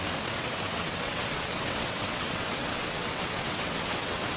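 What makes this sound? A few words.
creek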